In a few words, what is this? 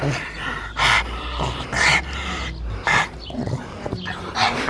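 dog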